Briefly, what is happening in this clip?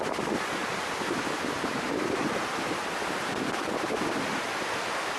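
Steady outdoor wash of wind and surf, with wind buffeting the microphone.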